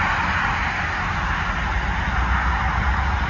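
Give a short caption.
Diesel locomotive approaching slowly, its engine a steady low rumble, mixed with the hiss of road traffic.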